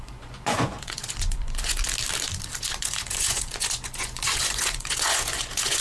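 A clear plastic wrapper crinkling in the hands, then a sealed foil trading-card pack being torn open, with a light knock of the box being handled about half a second in.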